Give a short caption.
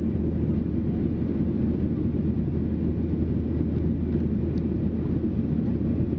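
Steady low rumble inside the cabin of a Boeing 737-800 in flight: its CFM56-7B engines and the airflow, heard from a window seat over the wing.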